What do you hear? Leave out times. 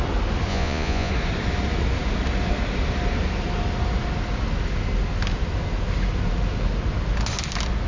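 Steady low rumble of a large store's background noise, with scattered light clicks and rustles.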